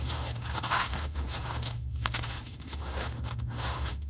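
Plastic-bagged comic books rustling and crinkling as they are flipped through by hand in a cardboard box, in quick irregular rustles over a steady low hum.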